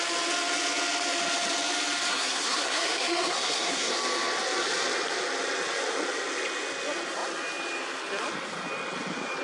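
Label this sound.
engine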